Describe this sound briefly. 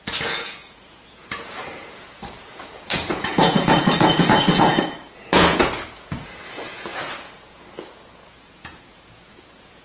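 Popcorn kernels popping inside a covered saucepan, with irregular sharp pops ticking against the pan and its glass lid.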